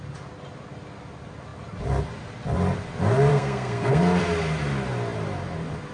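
2023 BMW M4 Competition's 3.0-litre twin-turbo inline-six on its stock exhaust with the valves closed, idling and then blipped: several quick revs from about two seconds in, each rising and falling in pitch, the last two the longest, before it settles back to idle.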